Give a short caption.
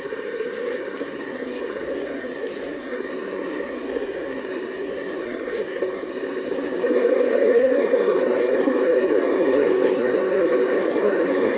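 Massoth sound module in a garden-railway model diesel locomotive playing a diesel engine run through its small loudspeaker.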